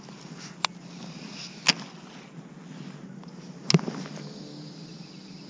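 Handling noise from fishing gear against the camera: three sharp clicks, the last and loudest a knock with a thump, over a steady low hum.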